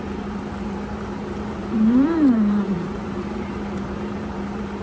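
A steady low hum with one moan, about two seconds in, that rises and then falls and lasts about a second.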